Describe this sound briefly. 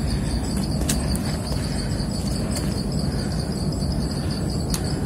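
Insects trilling in tropical forest.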